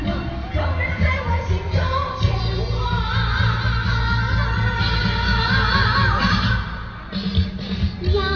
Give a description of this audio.
Walking around in the park, Traffic Sound, Sony PCM D50+ Soundman OKM II